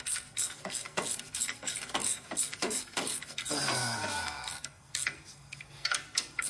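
Ratchet wrench clicking in irregular short runs as the clutch pressure plate bolts are snugged down a little at a time around the plate. About three and a half seconds in, a short louder drone falls in pitch.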